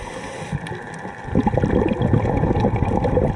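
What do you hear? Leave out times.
Scuba diver breathing through a regulator, heard underwater.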